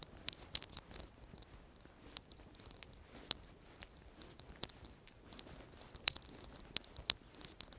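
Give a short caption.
Footsteps crunching on a gritty asphalt driveway: irregular sharp clicks and crackles.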